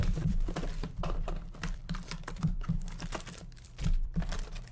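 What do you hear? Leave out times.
Foil trading-card pack wrappers crinkling as stacks of packs are handled and sorted by hand, with irregular light knocks as packs and a box are set down on the table.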